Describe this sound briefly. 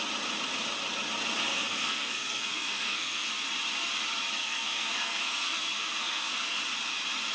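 Sawmill saw running steadily as it rips lengthwise through a cempaka log, a continuous high-pitched cutting noise with no breaks. Cempaka is a fairly soft wood.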